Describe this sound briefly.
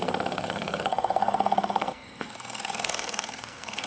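Wood lathe spinning an oil-finished willow bowl while a cloth is held against it to buff the finish: a fast, even pulsing rub that grows louder and softer.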